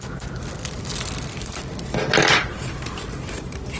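Plastic shrink wrap being cut and pulled off a photobook album: a couple of small clicks early, soft rustling, then one loud crinkle a little over two seconds in.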